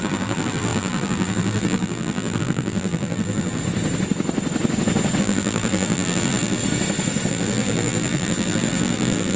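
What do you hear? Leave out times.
Boeing CH-47 Chinook tandem-rotor helicopter hovering low, a steady rapid rotor chop under a high, constant turbine whine.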